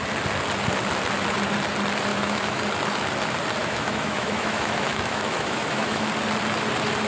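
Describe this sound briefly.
Steady rushing-water noise from rain and flooding, with a faint low hum underneath.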